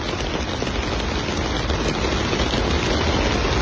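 Steady rain falling, an even hiss with a low rumble of wind, growing slightly louder.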